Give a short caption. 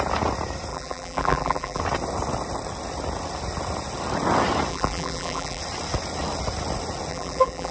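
Yamaha R15 V3 motorcycle riding along a highway, with engine noise and wind rushing over the microphone as it gains speed.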